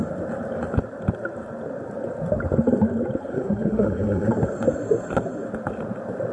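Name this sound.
underwater bubbles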